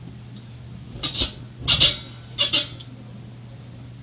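Bedsprings squeaking with soft thumps as someone bounces on a bed: three short squeaks about two-thirds of a second apart, the middle one loudest.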